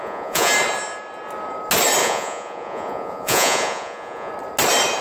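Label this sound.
revolver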